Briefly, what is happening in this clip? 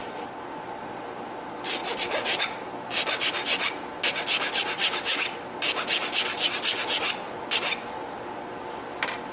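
Small file rasping in short strokes on the cut end of a plastic female header-pin strip.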